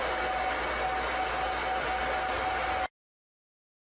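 Cooling fans of a Supermicro SYS-2029BT-HNR four-node 2U server running steadily, a smooth rushing noise with a faint steady whine. The sound cuts out completely about three seconds in.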